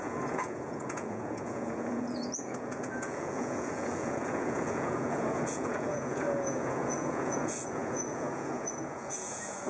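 Vintage electric tram running on street rails, heard from inside its wooden cab: a steady rumble and rattle from the wheels and car body, with a few clicks. A faint, thin wheel squeal comes in through the middle.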